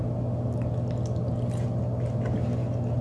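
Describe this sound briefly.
A person chewing a piece of soft-breaded fried popcorn chicken dipped in ketchup, giving scattered small wet mouth clicks and squishes rather than crunching. A steady low hum runs underneath.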